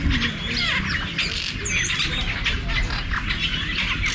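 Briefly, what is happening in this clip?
A dense chorus of many wild birds chirping, whistling and calling over one another without a break, with a low rumble underneath.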